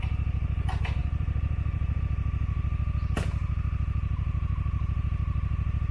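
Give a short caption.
Honda Africa Twin's parallel-twin engine idling steadily, with a few light clicks.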